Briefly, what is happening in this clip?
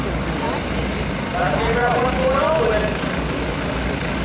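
Indistinct voices talking on and off, in several short stretches, over a steady low rumble.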